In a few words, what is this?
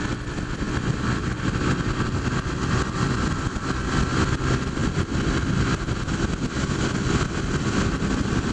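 motorcycle engine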